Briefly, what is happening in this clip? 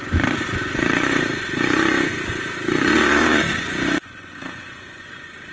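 Dirt bike engine revving up and down as it is ridden along a rough trail, with the pitch climbing through gear changes and a few sharp knocks.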